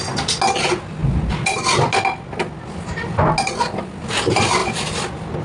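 Metal spoon stirring and scraping inside a hammered aluminium pot, clinking irregularly against its sides and rim, with one sharper clink about three seconds in.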